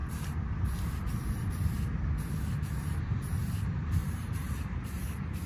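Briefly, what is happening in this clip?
Aerosol spray paint can hissing as it lays down paint in a run of short passes with brief breaks between them.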